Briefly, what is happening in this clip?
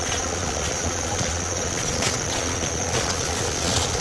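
A steady, high-pitched chorus of insects shrilling in the forest over a faint background hiss, with a few soft knocks.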